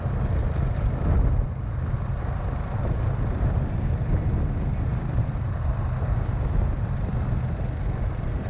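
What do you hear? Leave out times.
Steady low rumble of wind and road noise while riding in a moving vehicle through city traffic, without a break.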